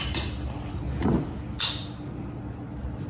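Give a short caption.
Two metal spoons clinking against each other and against a glass mixing bowl while batter is scooped and scraped off into paper muffin cups. The clinks come in quick runs with pauses between.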